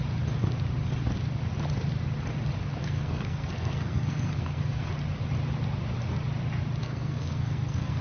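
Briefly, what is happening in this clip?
A horse's hoofbeats, faint, as it trots on the dirt footing of an indoor arena, over a steady low hum.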